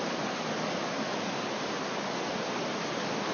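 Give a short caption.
River in flood: fast, muddy water rushing past in a steady, unbroken roar.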